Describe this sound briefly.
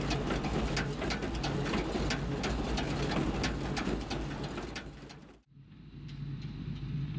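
Hay baler heard up close at its pickup while gathering a windrow.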